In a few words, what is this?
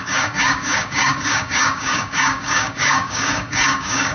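hacksaw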